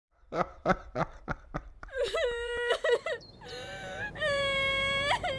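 A woman crying: about eight quick sobbing gasps, then a run of long, high wails.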